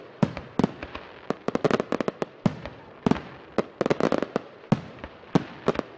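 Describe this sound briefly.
Fireworks display.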